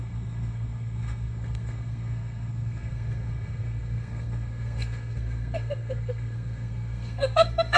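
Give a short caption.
A steady low electrical hum.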